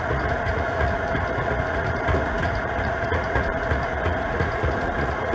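KitchenAid Classic stand mixer running steadily, its motor giving an even hum as it mixes thick brownie batter in a steel bowl.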